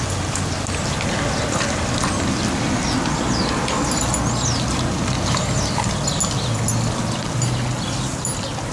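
An English Coonhound chewing and gnawing a rawhide chew, with repeated small clicks and smacks.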